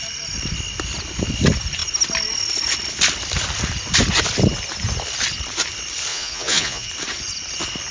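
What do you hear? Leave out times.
Footsteps and rustling through rice-field vegetation, with irregular soft thumps and crunches.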